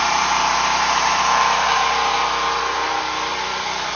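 Portable gasoline generator engine running steadily, supplying the house refrigerator during the power shutdown; it fades slightly near the end.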